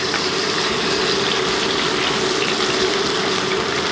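Cubes of raw lamb sizzling steadily in a generous amount of hot oil in a wok, frying almost as if deep-fried, with a steady low hum underneath.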